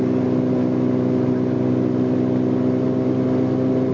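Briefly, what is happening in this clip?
Titan Tornado Super Stretch light aircraft's engine and propeller droning steadily, heard from inside the cockpit on final approach to the runway.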